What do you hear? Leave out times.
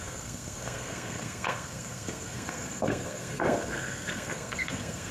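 Cordless telephone being dialed: a quick run of about eight keypad button presses.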